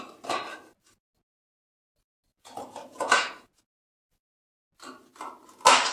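Kitchen knife chopping long green peppers on a plastic cutting board, in three bursts of quick knocks with short pauses between.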